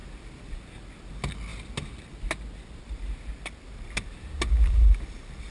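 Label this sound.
camera handling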